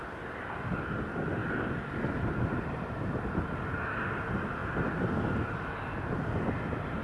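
Airbus A330-200's Rolls-Royce Trent 700 jet engines on final approach, gear down: a steady jet rumble with a whine that swells and fades a few times.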